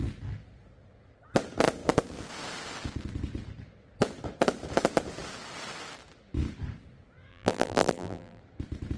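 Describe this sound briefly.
Lesli Smoke Elephant fireworks battery firing shot after shot.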